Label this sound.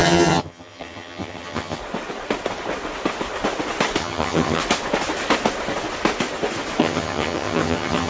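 train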